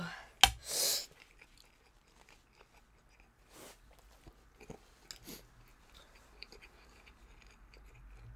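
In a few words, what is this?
person eating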